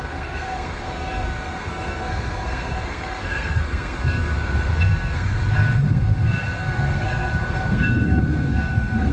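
Diesel locomotive in Chessie System livery running at the engine house, with a ringing tone that pulses about every two-thirds of a second over the engine noise. The engine grows louder in the second half, and the ringing stops abruptly near the end.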